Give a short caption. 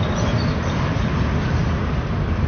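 Old Nissan Condor diesel truck engine running as the truck drives through a bend, with road and traffic noise, growing slowly louder.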